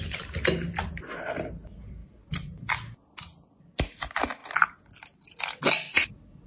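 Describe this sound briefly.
Close-up kitchen sounds.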